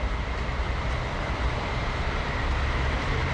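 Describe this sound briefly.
City street traffic: a steady low rumble.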